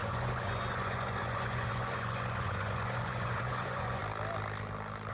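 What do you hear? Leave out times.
Massey Ferguson 8055 tractor's diesel engine running steadily with a deep, even note, working under a heavy pulling load.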